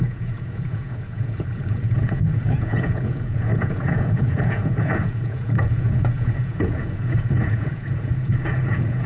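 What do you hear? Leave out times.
Wind buffeting the action camera's microphone, over water rushing past and slapping against the hull of a Viper sailboat under way, with irregular knocks from the hull meeting waves.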